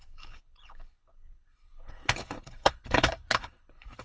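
Card rustling against a We R Memory Keepers Word Punch Board, then the lid pressed down, its letter punches cutting through the card in a quick run of about five sharp clicks about two seconds in.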